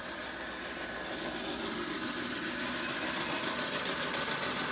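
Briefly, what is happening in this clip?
Electric chaff cutter (9ZT-0.4 straw and grass chopper driven by a 3 kW single-phase electric motor) running steadily while straw is fed in to be chopped.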